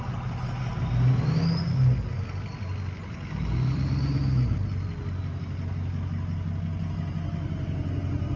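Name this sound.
diesel engine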